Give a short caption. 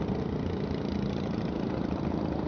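Inboard engines of several wooden fishing boats running steadily as they motor in through the river mouth, a continuous drone over a haze of water and wind noise.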